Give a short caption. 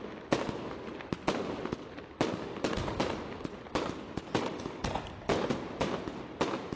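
Aerial fireworks display: a rapid, irregular string of shell bursts and bangs with crackle.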